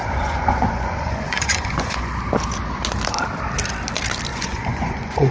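Handling noise close to the microphone: scattered sharp clicks and scrapes over a low rumble while a Chinese mitten crab that will not let go is worked loose from netting by hand. One click about three seconds in is louder than the rest.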